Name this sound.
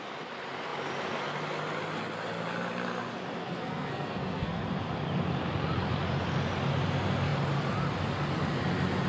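diesel locomotive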